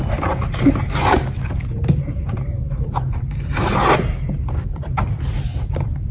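Toy packaging being pulled open, cardboard and clear plastic rustling and tearing in a few short rips, the longest about four seconds in, with faint scattered handling clicks in between.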